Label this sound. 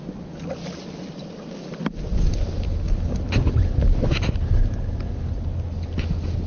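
wind noise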